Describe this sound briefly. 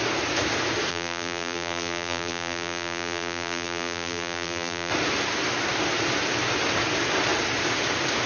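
A pot of pork steak and vegetables boiling on the stove: a steady bubbling hiss, with a faint tick or two.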